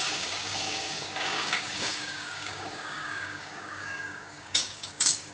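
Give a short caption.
Metal spoon stirring sugar syrup heating for a one-and-a-half-thread consistency in a steel kadai, scraping and clinking against the pan, with a steady hiss.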